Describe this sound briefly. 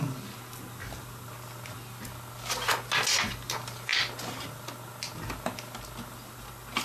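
Small plastic rhinestone stickers being picked up and pressed onto a card sticker picture by hand.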